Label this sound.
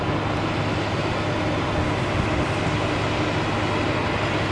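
bulldozer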